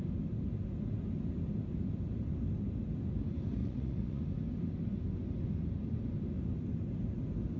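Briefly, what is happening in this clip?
Airbus A320 in flight, heard from inside the passenger cabin: a steady, unbroken low rumble of engine and airflow noise.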